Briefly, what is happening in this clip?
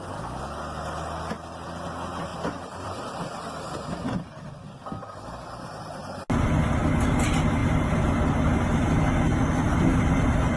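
Heavy diesel machinery running in three separate stretches. First a loaded logging truck's engine is heard.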